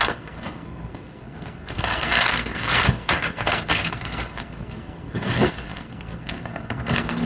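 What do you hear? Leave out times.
Plastic packaging crinkling and rustling in irregular bursts as small craft pieces are handled, with a few light taps.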